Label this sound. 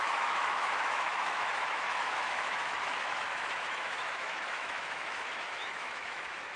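applause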